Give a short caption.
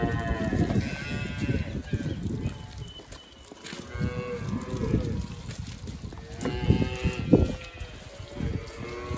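Calves bawling: about four drawn-out calls.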